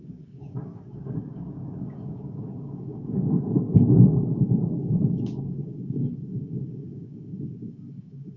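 Thunder rumbling, swelling from about a second in to its loudest near the middle with a few sharp cracks, then slowly fading away.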